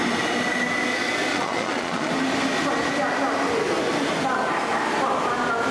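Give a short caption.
A KTT double-deck through train running through a station platform at speed without stopping: a loud, steady rumble and rush of wheels on rails.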